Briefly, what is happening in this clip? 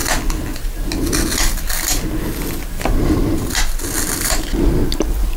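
Small handheld plastic pencil sharpener shaving a wooden 2B pencil: a faint run of repeated rasping, grinding strokes with small clicks as the pencil is turned in the blade, giving a very sharp point.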